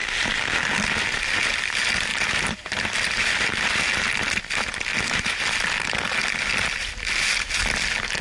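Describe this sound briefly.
Heavy waterfall spray pelting the camera up close.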